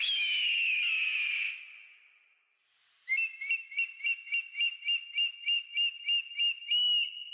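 Bird-of-prey calls: a long, high, falling scream, then after a short pause a fast run of about a dozen high piping notes, three or four a second, ending on a held note. Another scream begins right at the end.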